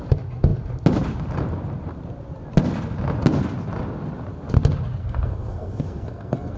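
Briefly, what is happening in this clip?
Fireworks display: aerial shells bursting with dozens of sharp bangs, coming irregularly and at times in quick clusters, over a steady low rumble between the bangs.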